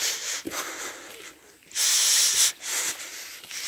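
A person breathing close to the microphone: several hissing breaths in and out, the loudest about two seconds in.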